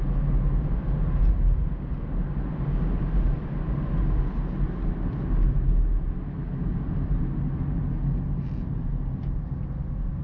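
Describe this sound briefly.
A car's road and engine noise heard from inside the cabin while driving.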